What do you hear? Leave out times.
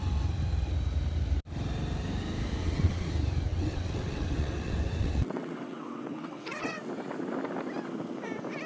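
A motorbike's engine running as it rides along, its note rising and falling, with heavy wind rumble on the microphone that comes and goes. The sound breaks off abruptly at a few points.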